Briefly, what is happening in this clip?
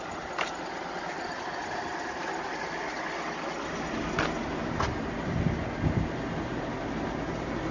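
Rolls-Royce 20 HP straight-six engine idling steadily.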